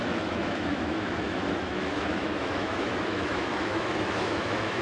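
A full pack of motocross bikes racing through the first turns after the start: many engines revving over one another in a loud, dense, continuous engine sound, their pitches wavering up and down.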